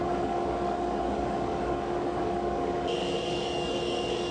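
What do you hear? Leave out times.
Woodworking shop machinery running steadily: a jointer's motor hum.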